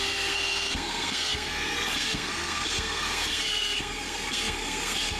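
Tsumbay corded car vacuum cleaner motor running with a steady whine. From about half a second in, the pitch wavers up and down, with scattered clicks and knocks as the nozzle is worked over the car's interior. It settles back to a steady whine near the end.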